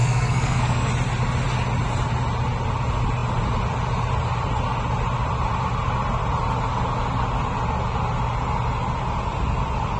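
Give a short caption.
Passenger express train running past.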